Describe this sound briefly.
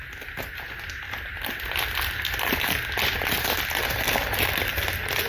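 Plastic packaging bag crinkling and cardboard inserts rustling as toy train parts are handled and lifted out of a box, with scattered small clicks.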